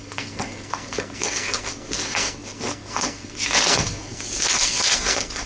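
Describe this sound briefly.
Velcro straps on a straitjacket being ripped open and pressed shut, with fabric rustling: a string of short tearing bursts.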